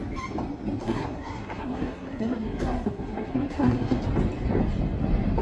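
Short passenger train hauled by an ex-Pennsylvania Railroad EMD GP9 diesel rolling past while coasting downhill: a steady low rumble with irregular knocks from the wheels crossing rail joints.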